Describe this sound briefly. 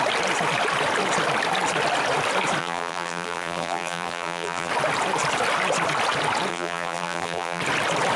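Steady, even rushing-water noise like a flowing stream, serving as the masking background bed that hides a subliminal's sped-up affirmations.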